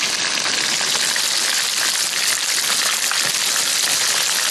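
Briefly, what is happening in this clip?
Small whole fish deep-frying in hot oil in a disco pan over a wood fire: a steady, dense sizzle of bubbling oil.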